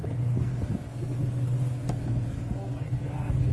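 A boat's motor running steadily with a low drone, wind buffeting the microphone, and faint voices near the end.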